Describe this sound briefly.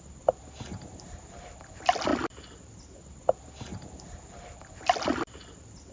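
Paddle strokes of an inflatable kayak on calm water.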